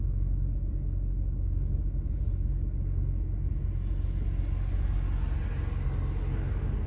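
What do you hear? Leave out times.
Steady low engine and road rumble of a car driving slowly in traffic, heard from inside the cabin.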